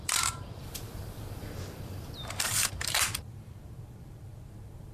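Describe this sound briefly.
Manual film SLR camera.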